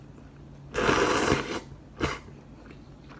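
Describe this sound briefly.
Close-miked eating.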